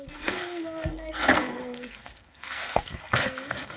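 Wet sloshing and splashing, loudest about one and a half seconds in, under a voice held on long notes that step up and down in pitch.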